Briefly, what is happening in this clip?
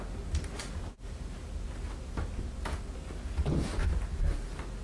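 A small object tossed, batted and caught by hand: a few light knocks and taps.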